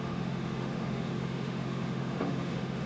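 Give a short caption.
Eggs cooking in hot oil in a non-stick pot, over a steady low mechanical hum.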